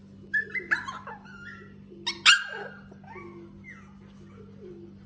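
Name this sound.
puppy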